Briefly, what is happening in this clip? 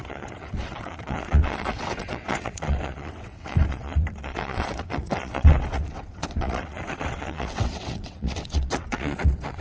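A plastic bag dragged and shaken over gravel, crackling and scraping, a sound the handler calls a terrible noise.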